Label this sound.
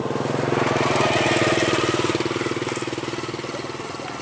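engine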